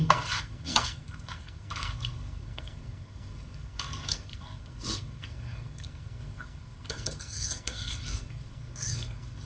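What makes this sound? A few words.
cutlery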